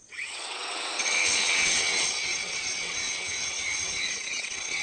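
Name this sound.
grinder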